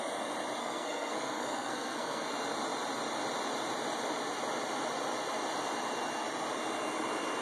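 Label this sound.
air blower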